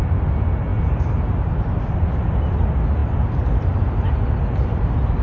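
Wind buffeting the microphone: a steady, unsteadily rumbling low noise with no distinct events.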